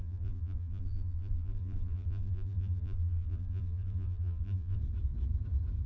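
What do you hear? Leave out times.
A nursing mother dog panting steadily and rapidly, close to the microphone.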